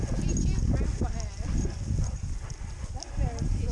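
Footsteps of someone walking on a soft, muddy grass track, heard as a run of dull thuds and knocks close to the microphone, with faint voices in the background.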